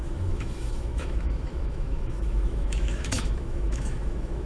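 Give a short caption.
Die-cast metal toy jeep handled and rolled across a tabletop by hand: a few light clicks and rustles over a steady low hum.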